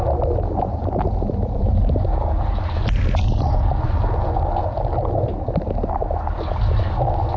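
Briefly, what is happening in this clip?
Dishwasher wash cycle heard from inside the tub: water jets from the spray arm splash over the dishes and against the camera housing in a steady, muffled wash dotted with small droplet hits.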